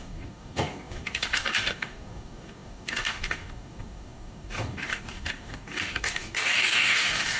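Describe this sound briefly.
Die-cast metal model cars handled on a wooden tabletop: scattered small clicks, clinks and knocks as they are picked up, set down and their opening doors worked.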